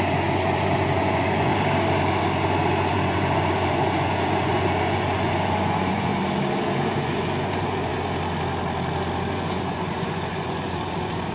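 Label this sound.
excavator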